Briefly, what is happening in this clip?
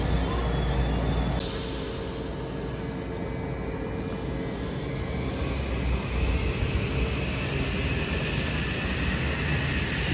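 Shore Line East M8 electric multiple-unit train passing close by: a steady rumble of wheels on rail.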